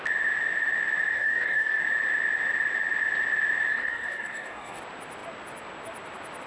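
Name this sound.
cricket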